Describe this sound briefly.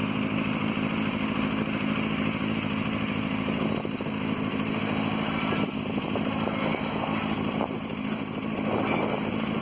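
Diesel locomotive engine running with a steady low drone as a freight train of hopper wagons rolls slowly past.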